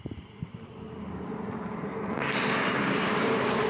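A vehicle engine running, growing louder through the first half and then jumping sharply in level about two and a half seconds in, after which it holds a steady hum.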